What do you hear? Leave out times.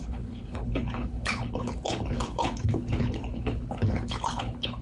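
Close-miked eating by hand: chewing and lip smacking of rice and pork, with many small wet mouth clicks and a few longer, louder mouth noises.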